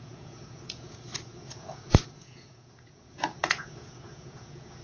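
A few sharp clicks and taps from handling small plastic things, the loudest a single sharp click about two seconds in, over a steady high trill of crickets. All sound cuts out for about a second after the loud click.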